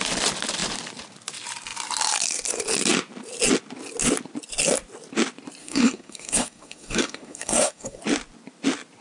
Grabbing some potatochips and chewing them.